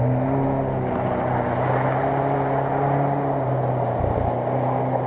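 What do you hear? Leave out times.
An off-road 4x4's engine running at steady revs under a steady rushing noise.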